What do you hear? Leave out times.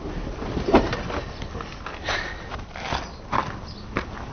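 Footsteps on a dirt and gravel lot.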